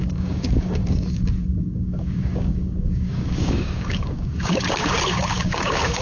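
Water splashing and slapping as a weakfish thrashes in a landing net at the side of a kayak, starting about four and a half seconds in, over a steady low hum.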